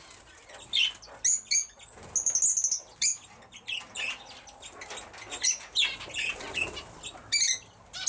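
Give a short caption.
A mixed flock of budgerigars and zebra finches chattering and chirping, with wing flaps among the calls.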